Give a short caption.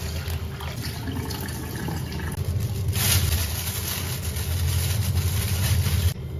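Kitchen tap running into a plastic basin while cut squid rings are rinsed and rubbed by hand.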